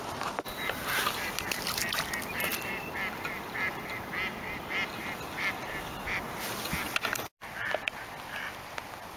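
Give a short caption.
Ducks quacking in runs of short, repeated calls, with a steady background of light rain.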